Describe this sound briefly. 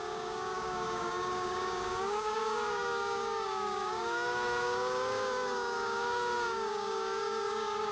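Minion 220 mini quadcopter's brushless motors and propellers whining, heard from the onboard camera. Several pitches rise and fall together as the throttle changes during low, fast flight.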